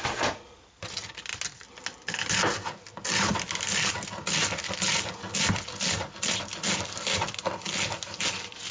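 Kitchen knife slicing bok choy stalks on a plastic cutting board: a quick run of sharp cuts and blade taps on the board, several a second, with a short pause about half a second in.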